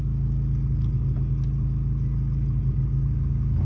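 Car engine idling steadily, a low even hum.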